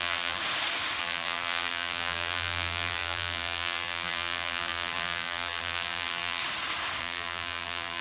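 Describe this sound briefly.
Chicken pieces sizzling steadily in oil in a pan over a high gas flame.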